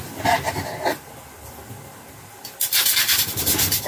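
Chef's knife sawing through a seared pork tenderloin and scraping the wooden cutting board beneath. A few separate strokes come in the first second, then a quick run of back-and-forth strokes near the end, the loudest part.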